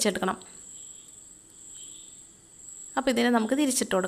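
A woman speaking briefly at the start and again near the end; in between, a faint hiss of a dosa cooking on a hot griddle, over a steady high-pitched tone.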